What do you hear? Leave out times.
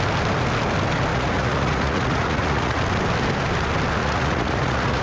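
Cessna 172 in cruise flight heard from an outside-mounted camera: a steady rush of wind over the microphone with a low engine and propeller drone underneath.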